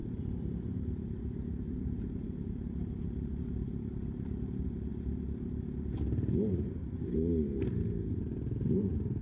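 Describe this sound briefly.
A vehicle engine running steadily.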